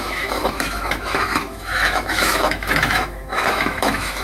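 A spoon scraping against the bottom and sides of a cooking pot as thick, fully cooked dal makhani is stirred, in repeated strokes.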